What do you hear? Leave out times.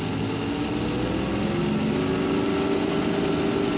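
A motor vehicle's engine running.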